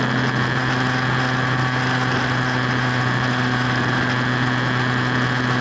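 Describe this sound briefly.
Motorcycle cruising at steady highway speed: the engine's drone holds one pitch throughout, under a constant rush of wind noise.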